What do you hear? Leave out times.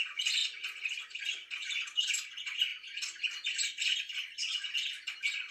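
Caged budgerigars chattering and chirping without a break, a dense mix of continuous chatter and many short, sharp chirps.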